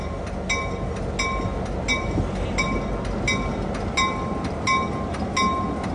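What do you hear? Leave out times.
Diesel locomotive air horn sounding long blasts for a grade crossing, with two short breaks.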